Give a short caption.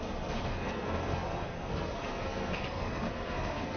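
Steady rumble and running noise of a moving vehicle, with a few faint high clinks.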